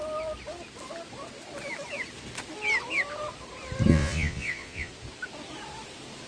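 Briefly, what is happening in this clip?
Chickens clucking in short repeated notes, mixed with quick high peeping chirps from young birds.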